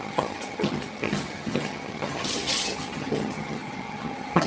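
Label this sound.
applause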